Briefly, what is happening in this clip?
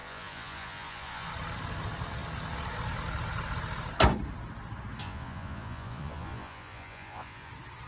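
Ford F-250 Super Duty pickup's engine idling steadily.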